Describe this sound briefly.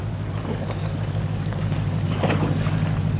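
The diesel engine of the general cargo ship Wilson Sky passing close by, a steady low throb. Gusts of wind hit the microphone and water washes along the hull.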